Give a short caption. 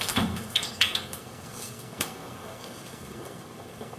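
A metal spoon clicking and clinking in a glass spice jar as whole spice seeds are scooped out into a pan of hot oil.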